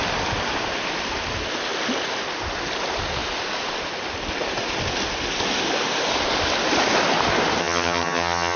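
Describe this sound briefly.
Sea water washing and splashing over shoreline rocks, swelling and easing with the waves, with wind rumbling on the microphone.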